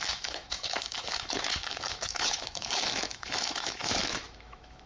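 Foil wrapper of a Topps Prime football card pack being torn open and crumpled by hand: quick, irregular crackling that stops about four and a half seconds in.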